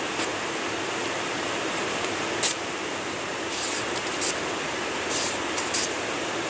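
A knife blade made from brush-cutter blade steel slicing through a sheet of paper held in the air, as a test of its edge. About half a dozen short, hissing rasps sound over a steady background hiss.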